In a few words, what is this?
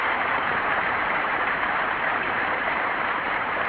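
applause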